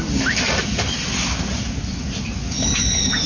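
Steady low rumble of breeze on the microphone at the pond's edge, with a few faint clicks early and a high, thin call that falls slightly in pitch for about a second near the end.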